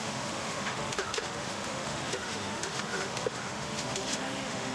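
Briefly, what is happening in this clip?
Food frying on a hot pan or griddle at a street-food stall: a steady sizzling hiss with scattered crackles and clicks, and faint voices beneath.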